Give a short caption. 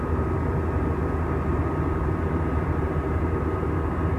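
Steady cabin noise of an Airbus A320 in flight, heard inside the cabin: an even rush of air with the constant hum of the wing-mounted jet engines.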